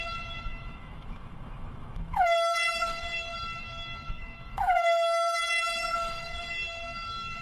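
Handheld compressed-gas air horn blasted three times in a row, each long blast opening with a quick drop in pitch before holding one steady, piercing note.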